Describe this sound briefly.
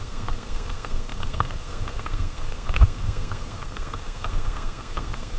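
Fatbike riding over a dirt trail covered in dry leaves: a low rumble from the fat tyres on the ground.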